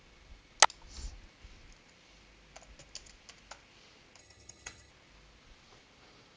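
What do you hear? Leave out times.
Computer mouse clicks and keyboard typing: about five sharp separate clicks spread out, with faint runs of light key taps between them, over near silence.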